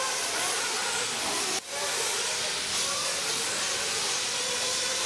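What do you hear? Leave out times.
Several radio-control off-road race cars running on a dirt track.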